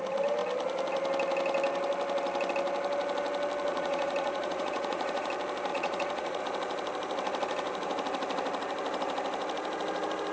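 Electric sewing machine starting up and then running steadily at speed. It stitches free-motion through a quilt sandwich, a motor hum with rapid needle strokes. The pitch climbs briefly as it gets going and then holds steady.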